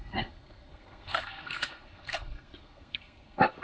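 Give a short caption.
Landing net worked through the water toward weeds: a series of short sloshes and splashes.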